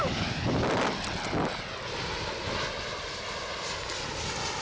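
Airliner flying low overhead: steady engine noise whose tone slowly shifts as it passes. Louder close-up knocks or splashes sound near the microphone in the first second and a half.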